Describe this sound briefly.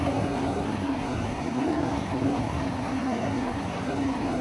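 Helicopter engine and rotor noise heard from inside the cabin: a steady drone with constant humming tones and no change.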